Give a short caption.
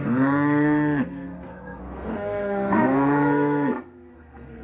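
Cattle mooing.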